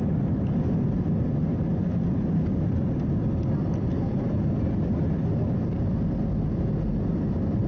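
Airbus A321-200 jet engines at takeoff thrust, heard inside the cabin over the wing as a loud, steady rumble through the takeoff roll and liftoff.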